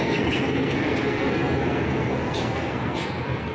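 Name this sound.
road traffic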